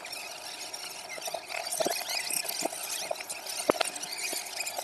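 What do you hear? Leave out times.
Tapas-bar clatter.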